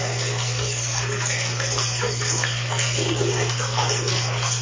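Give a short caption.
Steady trickle of running water over a constant low electrical hum.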